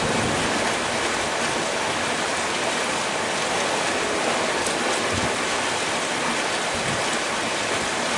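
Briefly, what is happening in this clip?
Steady hiss of water.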